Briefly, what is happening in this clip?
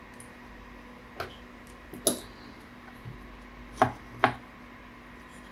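Scattered small clicks and taps from a laptop being handled during disassembly, coming in two clusters with a few single clicks later.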